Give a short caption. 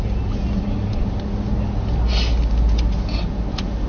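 Steady low hum inside a stopped car's cabin, its engine idling, with traffic passing on the road outside.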